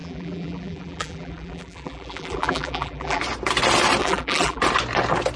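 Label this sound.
plastic bag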